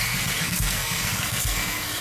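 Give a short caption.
A low, uneven rumble in the background, like a motor running, with faint scratches and ticks of a ballpoint pen writing on paper.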